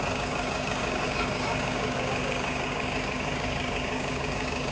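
An engine idling steadily, a low even hum that holds one pitch throughout.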